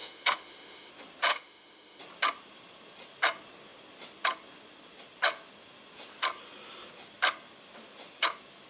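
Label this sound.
clock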